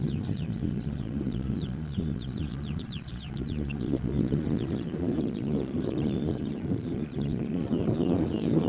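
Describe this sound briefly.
Outdoor field ambience.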